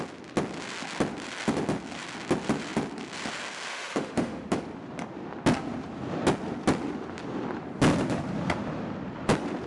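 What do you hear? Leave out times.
Aerial fireworks going off: a dense, rapid run of bangs and crackling, many bursts overlapping one another.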